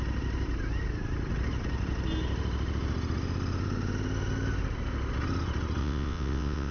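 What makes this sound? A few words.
motorcycle engine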